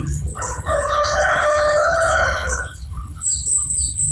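A rooster crowing: one long call of about two seconds, held at one pitch and dipping slightly at the end.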